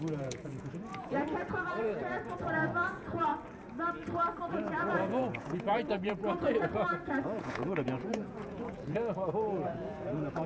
A huge bowling competition, with a lot of old persons playing and kindly joking.
Aubevoye, France